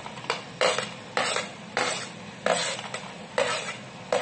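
Steel spoon scraping chopped onion off a plate into a steel bowl of puffed rice, in a series of short scrapes and clinks, about seven strokes, each a little under a second apart.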